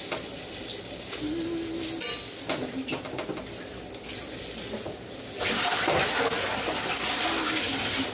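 Egg and tortilla pieces frying in a pan on a gas burner, with a sharp clink of a utensil or the pan about one and a half seconds in and a louder knock about five and a half seconds in. A light hiss of frying swells after the knock and again near the end.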